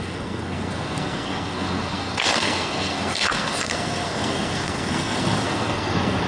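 Steady rush of wind on the microphone, with two sharp knocks about two and a half and three and a half seconds in.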